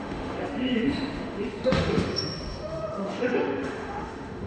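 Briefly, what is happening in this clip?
Handball game in a large, echoing sports hall: the ball bounces on the court floor a few times amid players' and spectators' voices.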